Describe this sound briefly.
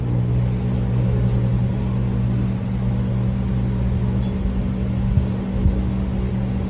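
Steady low mechanical hum of a running motor, with two faint brief clicks.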